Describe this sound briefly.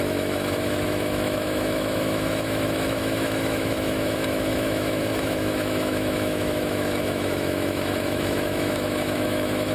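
Jr sprint car engine running hard at racing speed, heard from an onboard camera on the car, its pitch swaying gently up and down as the throttle is worked through the turns.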